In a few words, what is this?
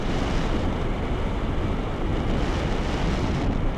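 wind noise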